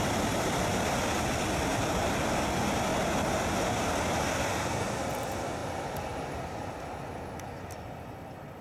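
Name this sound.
bullet train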